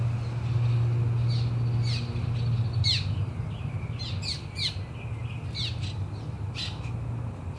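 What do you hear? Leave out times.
Forest ambience: small birds chirping in short, quick calls that come in bursts, over a steady low rumble.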